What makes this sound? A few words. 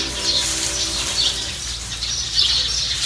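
elephant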